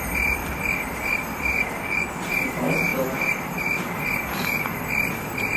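A cricket chirping steadily, a short high chirp about twice a second.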